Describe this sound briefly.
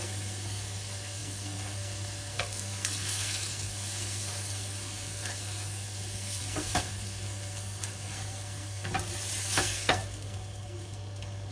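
Steady sizzle of chicken burgers and leftover oil in hot pans on a gas stove, with a few light clicks and knocks scattered through.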